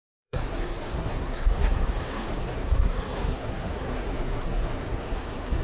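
Dead silence for about half a second, then faint, steady outdoor ambience: a soft even hiss, with a couple of small knocks and a brief faint high tone near the middle.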